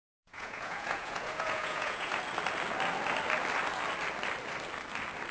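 Crowd applauding: dense clapping that starts abruptly about half a second in and cuts off suddenly at the end.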